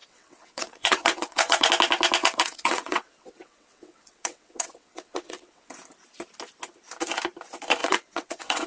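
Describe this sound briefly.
Knife cutting and chopping vegetables and fruit on a plastic cutting board: irregular runs of short taps.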